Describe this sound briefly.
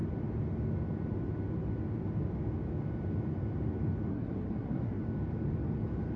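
Steady cabin drone of a Boeing 737 airliner in cruise: jet engine and airflow noise heard from inside the cabin, a low rushing sound with a faint steady whine above it.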